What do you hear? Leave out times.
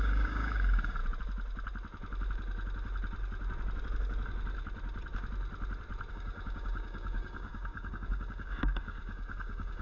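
Dirt bike engine running under way, its note swelling and easing with the throttle over a deep low rumble.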